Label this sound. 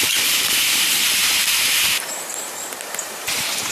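boiling pot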